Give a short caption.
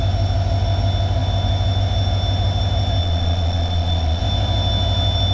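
Diesel engine of a WDP-4D passenger locomotive working as it pulls a train slowly out of the station.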